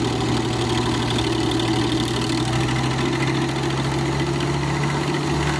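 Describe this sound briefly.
Vermeer 630 stump grinder's air-cooled engine running steadily as the cutter wheel works against a stump.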